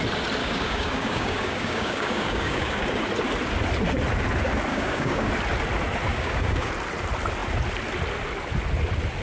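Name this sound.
stream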